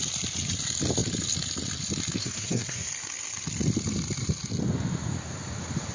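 Running water gushing, with wind buffeting the microphone.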